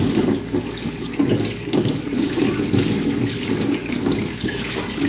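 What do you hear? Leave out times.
Kitchen tap running steadily into a stainless-steel sink while a whole plucked chicken is rinsed under the stream. The water splashes off the bird as hands turn and rub it.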